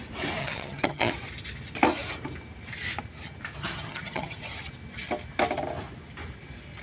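Scattered light knocks, taps and scrapes of a cement-filled mould and trowel being handled on a concrete slab.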